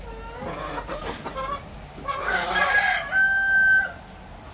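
Chickens calling: a run of short clucks, then about two seconds in a louder call that ends in one long held note.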